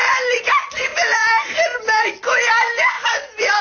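A woman crying and wailing in a high, strained voice, half-speaking through her sobs, broken by short catches of breath.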